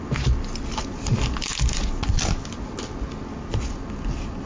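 Topps trading cards handled in nitrile-gloved hands: short, faint slides and scrapes as cards are pushed off the stack one over another, the loudest few about two seconds in.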